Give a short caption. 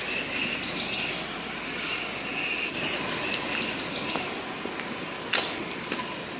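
A faint, high-pitched chirring call from a small animal in the forest.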